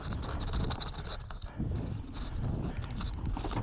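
Mountain bike descending a rough, muddy trail, heard from a camera mounted on the handlebar: a constant loud rumble of tyres and frame over the dirt, broken by many small rattles and knocks.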